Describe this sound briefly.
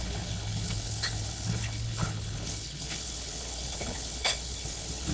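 Kitchen tap running into a stainless steel sink in a steady hiss while dishes are washed by hand, with scattered clinks and knocks of plates and cups against the sink.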